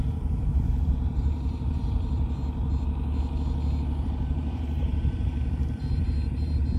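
Steady electric hum of a backpack electrofishing rig's power unit, a low drone with a faint buzzing tone over it, running without a break.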